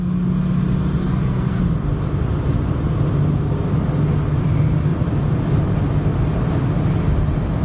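1979 Ford Thunderbird's V8 and tyre noise heard from inside the cabin while cruising on a highway: a steady drone that drops slightly in pitch about two seconds in, then holds.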